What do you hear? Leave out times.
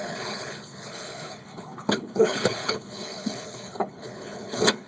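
Cast iron fireplace damper hardware handled by hand: scattered clicks and knocks with some scraping, as the pin in the damper handle is fitted back in.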